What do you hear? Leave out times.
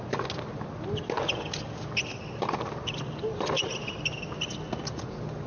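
Tennis rally on a hard court.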